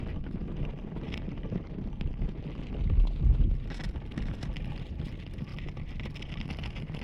Wyspa Sobieszewska, Gdańsk, Poland - Mrowisko
Mrowisko / Stołówka Drogowiec - mikrofony kontaktowe.
15 August 2015, ~15:00